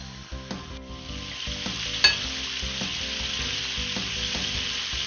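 Chicken pieces deep-frying in a pan of hot oil, a steady sizzle. Metal tongs clink sharply against the pan once, about one and a half seconds in.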